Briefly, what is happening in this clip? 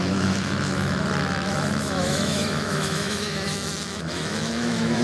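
Several dirt-bike engines racing on a beach sand track, revving up and down with overlapping notes as the bikes go through the corner.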